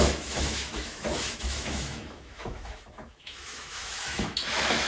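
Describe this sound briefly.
Wide pasting brush swishing wallpaper paste across a sheet of lining paper on a pasting table, in a series of brush strokes, with the paper rustling under the brush.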